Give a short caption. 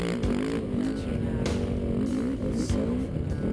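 Dirt bike engine revving up and down with the throttle, with scattered knocks and rattles from the bumps.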